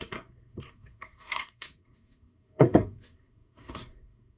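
AA rechargeable batteries clicking and rattling as they are handled and pulled from a Sea & Sea YS-D2 underwater strobe's battery compartment: a few separate small clicks, the loudest about three seconds in.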